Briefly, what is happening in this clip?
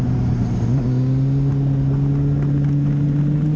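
Onboard sound of a 2004 Honda CBR600RR's inline-four engine on track, with wind rush.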